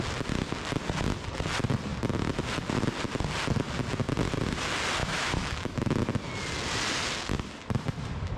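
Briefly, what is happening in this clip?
Fireworks display.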